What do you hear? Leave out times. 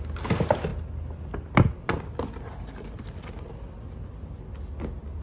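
A paper shopping bag and tissue paper rustling and crinkling in several bursts as items are lifted out.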